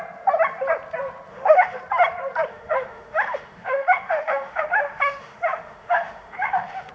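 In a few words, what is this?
dog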